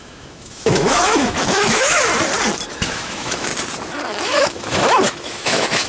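Zipper of a fabric Otter ice-fishing shelter being worked in several long pulls, starting about a second in.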